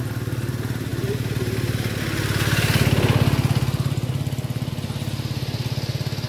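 A small engine running steadily with a fast, even pulse, growing louder about two and a half to three and a half seconds in and then easing back.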